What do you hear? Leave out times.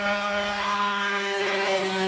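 O.S. 1.60 two-stroke glow (nitro) engine of a giant-scale RC aerobatic plane running in flight.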